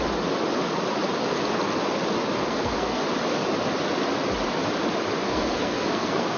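Klamath River water rushing steadily, an even noise that stays at one level throughout, with a few dull low thumps under it.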